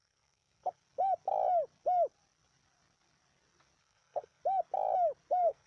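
Spotted dove cooing: two four-note phrases about three and a half seconds apart, each a short note and a coo, then a longer rough coo and a final coo.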